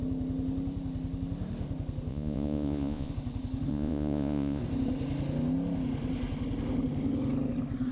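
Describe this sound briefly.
Can-Am Outlander 700 ATV engine running while riding a trail, its pitch rising and falling with the throttle.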